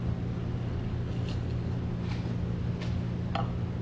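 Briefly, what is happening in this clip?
Steady low hum of kitchen machinery, with scattered light taps and clicks as a whole bonito is handled and cut on a wooden board.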